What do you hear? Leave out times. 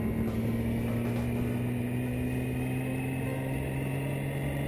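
Motorcycle engine running as the bike rides along.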